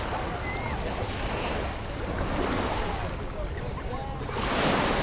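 Small waves washing in on a shingle beach, the wash swelling every two to three seconds, with wind on the microphone and distant voices of people in the water.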